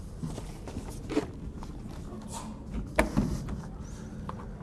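A new window being handled and set into a framed wall opening: a few light knocks and scuffs of the window frame against the wall sheathing, over a steady low hum.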